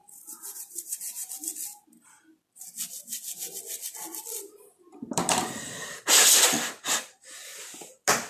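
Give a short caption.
A small brush scrubbing the thinner-wet connector on a copier's control-panel LCD board, in three short spells of fast back-and-forth strokes, clearing the rust- and carbon-like deposits that make the display cut out or go blank.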